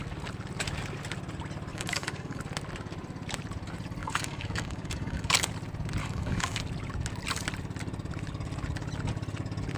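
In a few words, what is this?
boat engine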